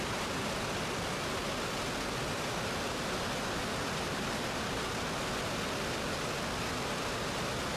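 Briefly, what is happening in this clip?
Brown floodwater pouring over a low weir in a steady, unbroken rush of falling water.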